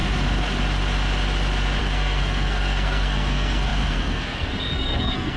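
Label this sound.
truck engine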